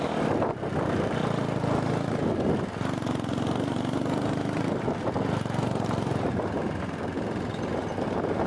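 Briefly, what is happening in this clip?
Small trail motorcycle's engine running while the bike is ridden along a dirt track, its pitch rising and falling with the throttle.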